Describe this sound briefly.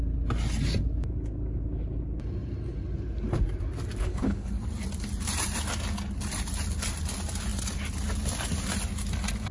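Steady low rumble of a car heard from inside its cabin, with a few sharp knocks and a hissing stretch.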